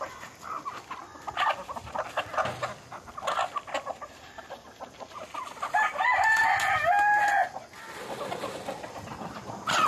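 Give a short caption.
Farmyard chickens clucking while they and geese peck grain off a paper sack, with many small pecking clicks.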